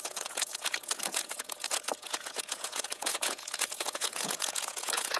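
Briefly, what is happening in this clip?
Scissors cutting printed paper along a curved line: a steady run of small snips and paper rustling.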